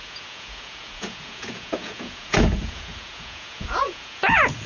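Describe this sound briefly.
A faint steady hiss.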